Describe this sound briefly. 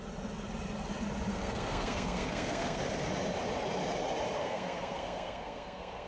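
Steam locomotive and its train passing at speed.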